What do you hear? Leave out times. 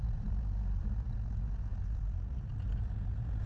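Steady low rumble of an air-cooled VW Beetle on the move, with wind and road noise, heard from a camera taped to its front bonnet.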